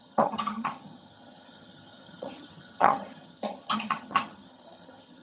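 A spoon scraping and knocking against a steel pan and a plate as cooked onion filling is scooped out: a few short clinks and scrapes, the loudest about three seconds in.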